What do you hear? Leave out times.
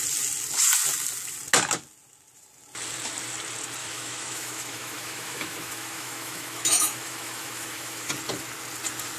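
Chicken pieces sizzling in a hot skillet, stirred with a spatula that scrapes and knocks against the pan now and then.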